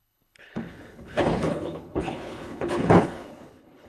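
A perforated stainless-steel screen is lifted up from the floor of a plastic tank, scraping and rattling against the tank. There is a sharp knock about three seconds in.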